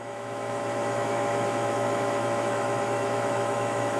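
Refrigeration condensing unit running: a steady hum with several whining tones, growing louder over the first half second and then holding steady.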